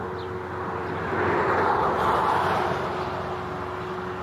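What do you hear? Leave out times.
Road traffic.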